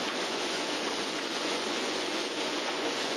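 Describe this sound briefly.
Mixed seafood sizzling steadily in olive oil in a hot sauté pan, browning as it sears.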